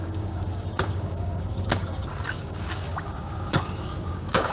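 A hand blade striking and chopping into wet mud at the water's edge: several sharp strikes about a second apart, with wet squelching.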